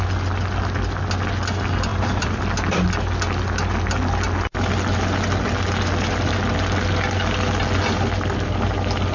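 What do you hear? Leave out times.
Stainless-steel pot of pinakbet vegetables simmering over a steady low hum, with a few sharp clicks of a utensil against the pot.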